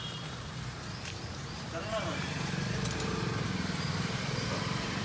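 A steady low rumble runs underneath, a little louder in the middle, with a few small clicks as a butane gas canister is fitted onto a handheld thermal fogger's gas connector.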